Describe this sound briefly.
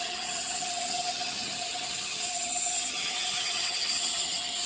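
PP/PPR pipe extrusion line running: a steady whir of drive motors and pumps with a constant whine and a high hiss.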